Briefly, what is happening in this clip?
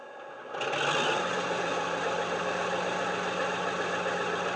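A Dapol model Class 52 Western locomotive's sound decoder playing the SWD Western diesel sound through its EM1 speaker: a faint steady hum.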